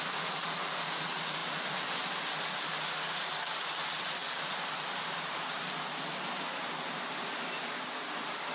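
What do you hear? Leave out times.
Model train running along the layout's track.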